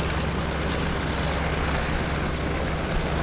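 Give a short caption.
Westland Sea King helicopter flying low, its main rotor and twin Rolls-Royce Gnome turboshaft engines making a loud, steady din with a constant low drone.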